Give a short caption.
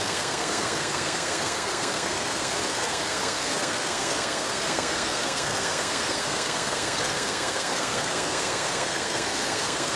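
Heavy rain falling steadily, an even hiss that holds the same level throughout.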